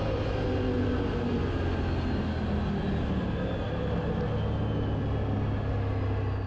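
2019 Can-Am XMR 1000 ATV's V-twin engine running on the road as the machine slows from about 100 km/h, its pitch falling steadily, over road and wind noise. The sound cuts out abruptly near the end.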